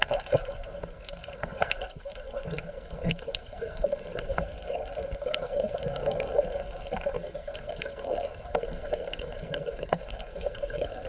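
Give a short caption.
Underwater sound of water moving around a camera carried by a swimming snorkeler: a steady, muffled rushing with many scattered short clicks.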